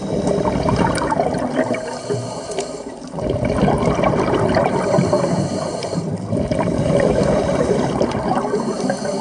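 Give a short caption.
Underwater water noise with bubbling and gurgling.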